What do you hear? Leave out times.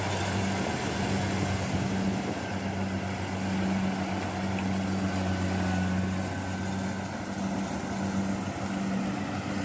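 Crawler rice combine harvester running steadily while cutting and threshing standing rice: a continuous engine drone with the machinery's noise over it.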